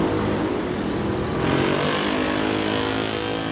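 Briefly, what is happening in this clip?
A diesel-electric locomotive runs past close by with its engine throbbing.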